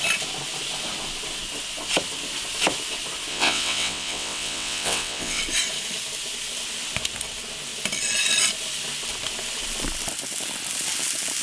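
A cleaver knocking now and then on a wooden chopping block as potatoes are cut into strips, with a couple of short scrapes of the blade, over a steady hiss of water boiling in a wok.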